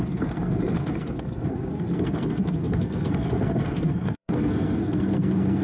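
Engine and road noise heard inside a vehicle's cabin while driving over a bumpy dirt track, with frequent small rattles and knocks. The sound drops out for an instant about four and a half seconds in, then the engine's steady hum resumes.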